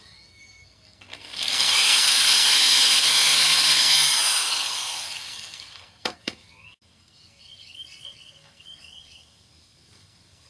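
Electric drill with a countersink bit running for about three seconds, cutting a countersink for a bolt head into a plastic car side skirt, then spinning down. Two sharp clicks follow, and birds chirp faintly in the background.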